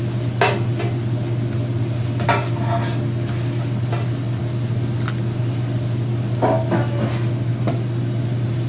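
A kitchen knife cutting pineapple on a cutting board, giving a handful of short sharp knocks scattered through, over a steady low hum.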